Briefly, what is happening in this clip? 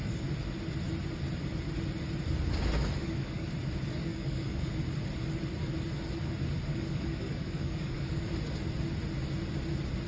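Jet airliner cabin noise while taxiing: a steady low rumble of the idling engines and rolling wheels with a steady droning hum.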